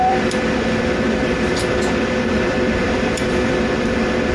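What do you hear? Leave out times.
Steady electrical hum from bench equipment.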